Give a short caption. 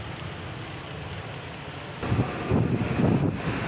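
Heavy rain pouring down onto a flooded road, a steady hiss.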